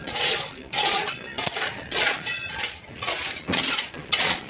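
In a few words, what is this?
scraping tool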